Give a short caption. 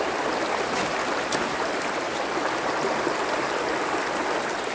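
Shallow stream running fast over a rocky bed: a steady rush of water.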